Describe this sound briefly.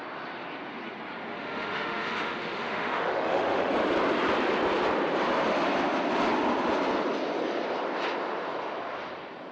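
Boeing 737-800's CFM56-7B jet engines on final approach with gear and flaps down.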